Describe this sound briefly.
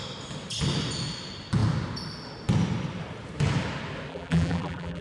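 A basketball dribbled on a hardwood gym floor.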